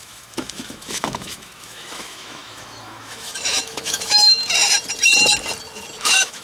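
Rubber track being worked by hand onto an O&K RH 1.17 mini excavator's steel undercarriage. A knock about a second in is followed by a run of ringing metal clanks in the second half.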